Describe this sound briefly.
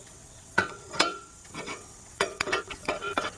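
A 1-1/8 inch wrench turning the threaded rod of a seal-installer tool, pressing a new inner axle seal into a Dana 60 axle tube: irregular metal clicks and clinks.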